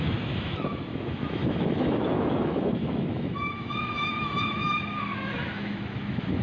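Wind on the microphone and road rumble while riding a motorbike, with a vehicle horn sounding once for about two seconds about three and a half seconds in, after a short beep about half a second in.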